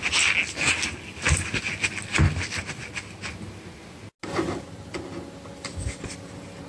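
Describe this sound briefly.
Paper towel rubbing and patting a raw whole chicken dry on a wooden cutting board: rustling with frequent sharp knocks.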